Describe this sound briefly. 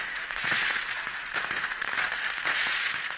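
Fireworks and firecrackers going off across a city: a dense, continuous crackle of pops and bangs near and far.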